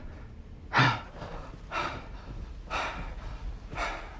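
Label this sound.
breathing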